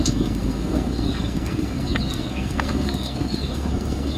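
Small bird chirping: short, high, hooked calls repeating irregularly. A few light clicks and a steady low rumble sit underneath.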